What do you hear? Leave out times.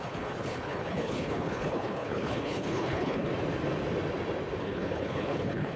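Freight train tank cars rolling past on steel wheels along the rails: a steady rumble that swells and eases slightly as the cars go by.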